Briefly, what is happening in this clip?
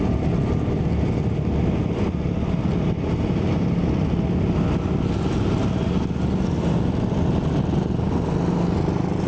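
A Vespa scooter's engine running steadily under way, mixed with the engines of motorcycles riding close behind.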